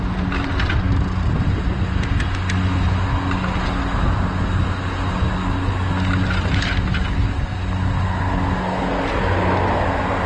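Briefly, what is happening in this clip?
City traffic heard from a moving cargo bike: wind on the microphone, road noise and a low, steady engine hum, with a few sharp rattles and clicks from the bike.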